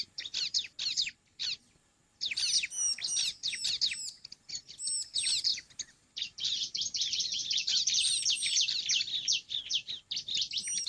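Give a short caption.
Bar-winged prinias (ciblek) singing: long, fast, chattering trills of rapidly repeated high notes, broken by short pauses and separate thin, higher notes.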